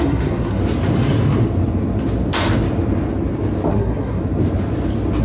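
Foam packing blocks and plastic being handled while unpacking an embroidery machine: rustling and a few knocks, with one sharp clack about two and a half seconds in, over a steady low hum.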